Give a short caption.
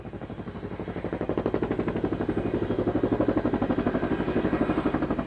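Helicopter passing.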